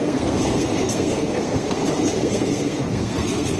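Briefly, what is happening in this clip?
An Indian Railways WDM-3-series ALCO diesel locomotive approaches.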